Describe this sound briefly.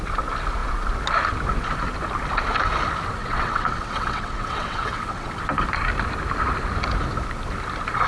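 Sea water rushing and splashing against a small outrigger boat's hull and bamboo floats.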